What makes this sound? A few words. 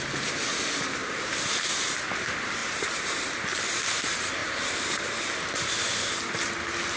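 footsteps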